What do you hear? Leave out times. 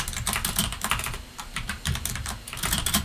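Typing on a computer keyboard: rapid, irregular key clicks in runs with short pauses between them.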